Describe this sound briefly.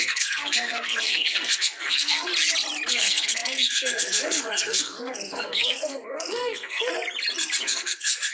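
Budgerigars chattering and warbling together: a continuous run of quick chirps and squawks over wavering, bending calls.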